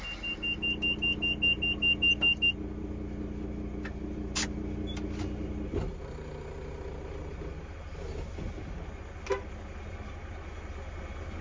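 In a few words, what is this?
truck engine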